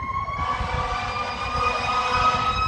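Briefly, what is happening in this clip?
Fire engine siren approaching from a distance.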